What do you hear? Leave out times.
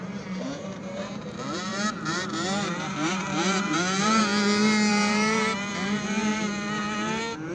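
A mini youth ATV's small engine revving hard and falling off again and again as the quad accelerates, jumps and corners on a dirt track, its pitch climbing and dropping in waves over a steadier engine drone.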